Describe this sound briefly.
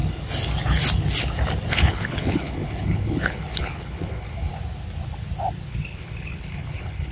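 A macaque eating ripe mango.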